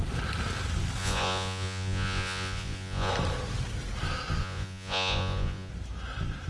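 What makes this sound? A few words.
breathing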